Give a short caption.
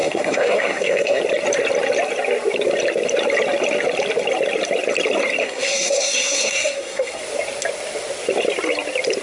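Scuba diver breathing through a regulator underwater: a short hiss on each inhale.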